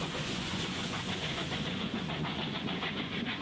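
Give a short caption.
Two R class 4-6-4 Hudson steam locomotives double-heading a passenger train, their exhausts beating rapidly as they approach and pass.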